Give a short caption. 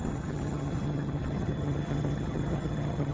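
Steady rushing airflow on a camera riding the wing of an electric RC glider in flight, with a faint high whine underneath throughout.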